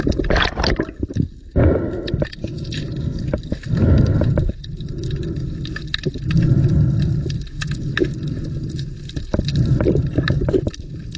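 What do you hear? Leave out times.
Underwater sound heard through a submerged camera: a low, surging rush and gurgle of water with many short, sharp clicks scattered through it.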